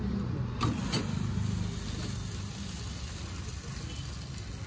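Two sharp taps about a third of a second apart, an egg being cracked on the edge of a flat iron tawa, over a steady low rumble.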